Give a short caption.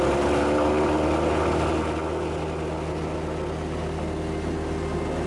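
Cessna 172 Skyhawk's piston engine and propeller running steadily at full takeoff power, heard from inside the cabin.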